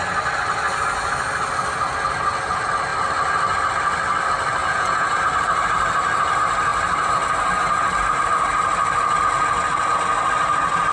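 HO scale model freight cars rolling past on the track, their small metal wheels making a steady rolling whir that grows a little louder as the cars pass.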